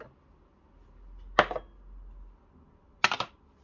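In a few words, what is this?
coffee beans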